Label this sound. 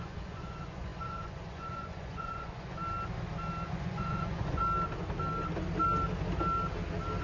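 bulldozer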